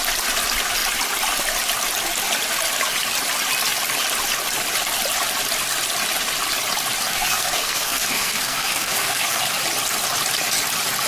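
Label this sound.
water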